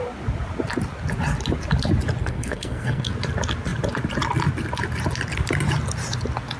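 Boston Terrier puppy eating from a stainless steel bowl: a quick, irregular run of wet chewing and licking smacks and clicks.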